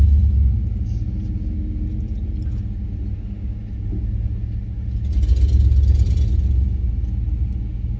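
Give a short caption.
Pickup truck engine idling with a steady low rumble, heard from inside the cab.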